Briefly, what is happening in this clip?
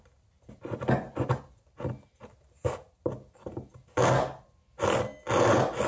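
Gyokucho Razor ryoba Japanese pull saw ripping a wooden board along the grain with its rip teeth, in quick rasping strokes.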